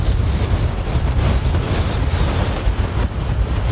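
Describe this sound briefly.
Strong wind buffeting the microphone on an exposed snowy mountain summit: a steady, loud, low rumble with no breaks.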